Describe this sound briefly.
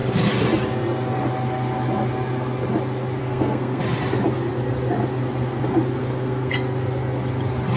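DTF film printer with its automatic roll unwinder running: a steady low machine hum.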